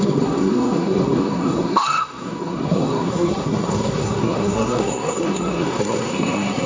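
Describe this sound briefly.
Road traffic on a hairpin bend: motorcycle and truck engines running as they pass.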